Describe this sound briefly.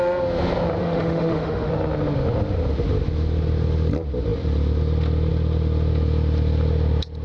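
Yamaha XJ6's inline-four engine idling steadily through a de-baffled exhaust.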